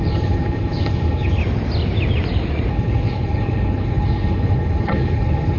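A metal hive tool working at frames stuck down with propolis in a wooden beehive box, with one sharp knock about four and a half seconds in. Birds chirp faintly over a low outdoor rumble.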